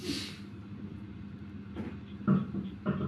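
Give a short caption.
Crackling and rustling on dry leaf litter.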